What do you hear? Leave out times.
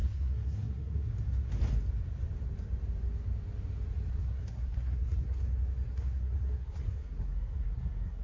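City bus driving, heard from inside the cabin.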